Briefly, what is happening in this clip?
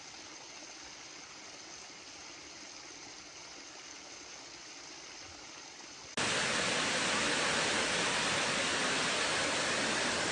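Running water: a small spout of water pouring steadily from a stone channel.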